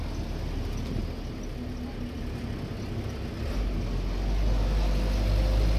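Engine and road noise heard inside a moving bus: a steady low rumble that grows louder and deeper about three and a half seconds in.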